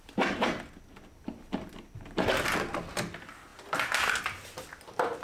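A plastic intake manifold being worked loose and lifted off a BMW M52 engine: a series of irregular knocks, scrapes and rattles.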